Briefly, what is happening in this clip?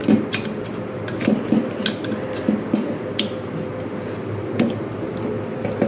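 Small sharp clicks and taps of a metal pick tool and terminals working in a plastic automotive fuse/relay box.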